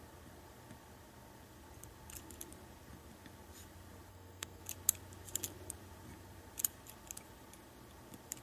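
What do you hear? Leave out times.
A lock pick and tension wrench working inside an American Lock 1100 padlock: irregular small metallic clicks and scratches as the pick moves against the pins.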